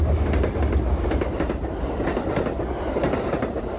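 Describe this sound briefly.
Amtrak GE P42DC diesel locomotive passing close at speed.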